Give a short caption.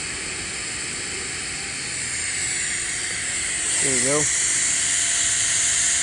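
TIG welding arc running steadily on the root pass of a 2-inch Schedule 10 stainless steel pipe.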